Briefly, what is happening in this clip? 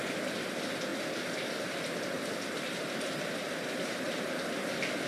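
Steady rain from a thunderstorm, a dense, even hiss with no break.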